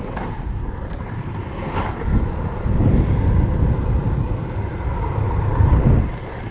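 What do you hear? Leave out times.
Inline skate wheels on a Wizard NR110 frame rolling over rough asphalt, a steady rumble with wind on the microphone. Occasional knocks come from the strides.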